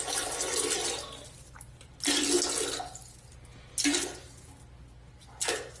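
Water rushing and splashing into a toilet bowl, fading out about a second in, followed by three short separate bursts of sound.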